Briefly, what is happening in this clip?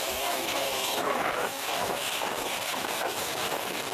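DJI Inspire 2 quadcopter's rotors humming loudly at a steady pitch, picked up by the camera it carries.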